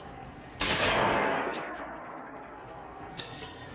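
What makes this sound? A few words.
gunshot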